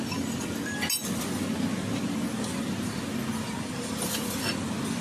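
Short steel pipe pieces clinking against a steel plate as they are set in place: one sharp clink about a second in, then lighter taps a little after four seconds, over a steady low hum.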